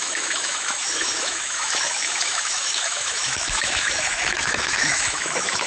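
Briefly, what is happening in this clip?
A man drinking water straight from a freshly cut liana vine held upright.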